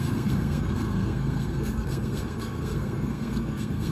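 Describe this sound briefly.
A tomato being grated by hand on a perforated steel grater over an iron griddle: quick, even scraping strokes over a steady low rumble.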